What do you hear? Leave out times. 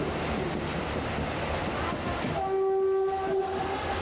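CFR class 230 and class 142 steam locomotives rolling slowly past, a steady rumble with wheel clatter.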